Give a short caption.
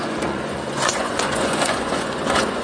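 Land Rover Discovery's turbodiesel engine running steadily under load as it crawls up a rough hill track, heard from inside the cab. Frequent sharp knocks and rattles come from the body and suspension over the bumps.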